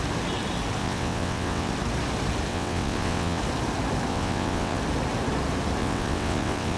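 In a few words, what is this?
fountain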